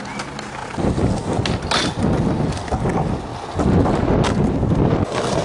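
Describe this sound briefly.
Skateboard wheels rolling over rough concrete.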